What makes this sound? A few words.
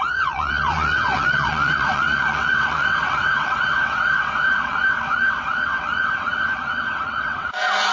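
siren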